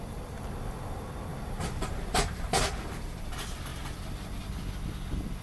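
Road vehicle running with a steady low rumble, with a few short, sharp hissing or rattling noises about one and a half to two and a half seconds in.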